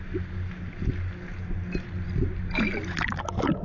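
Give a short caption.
Harbour water sloshing against a waterproof camera held at the surface, over a steady low hum.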